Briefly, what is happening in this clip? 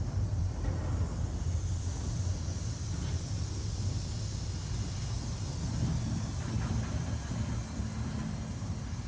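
Container-loaded intermodal well cars of a freight train rolling slowly past on curved track.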